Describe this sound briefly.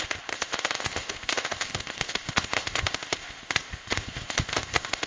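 Sunwing Super Gatlin Blaster rapid-fire firework cake shooting shot after shot, a dense, nearly unbroken stream of launch pops and crackling bursts.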